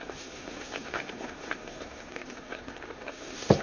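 Pot of pinto beans boiling, with many small bubbling pops. A single sharp knock sounds near the end.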